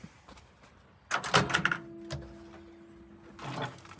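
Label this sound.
microwave oven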